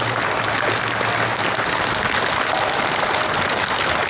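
Steady rushing background noise with faint scattered ticks.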